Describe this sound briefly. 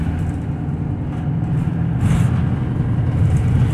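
City route bus heard from inside the passenger cabin.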